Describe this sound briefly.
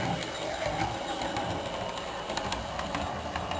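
HO-scale model diesel locomotive running along the track.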